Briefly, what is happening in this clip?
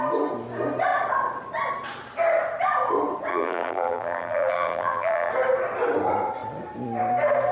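A dog crying out in a near-continuous run of short, pitched yelps and whines that rise and fall in pitch.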